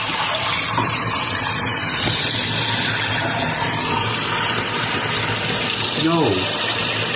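Kitchen tap running steadily, its stream splashing onto ice in a glass bowl.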